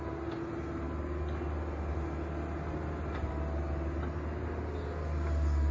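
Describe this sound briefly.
Kobelco hydraulic excavator's diesel engine running under load as it digs, its note swelling and easing as the arm and bucket work, with a whining tone that comes and goes.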